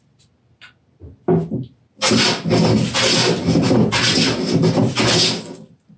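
Wooden jointer plane cutting shavings from a wooden workbench top while flattening it: a short scrape about one and a half seconds in, then about four seconds of continuous rasping planing strokes that swell and dip.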